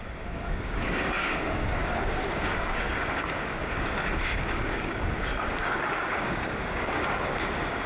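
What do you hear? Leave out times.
Strong gusty wind with rain, buffeting the microphone.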